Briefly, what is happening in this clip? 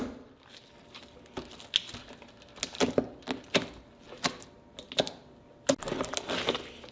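Clear glue slime being kneaded, stretched and pressed by hand, giving off an irregular run of sharp, sticky pops and clicks.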